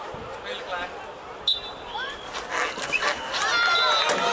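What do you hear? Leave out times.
Many voices shouting and cheering after a penalty-stroke goal in a women's field hockey match.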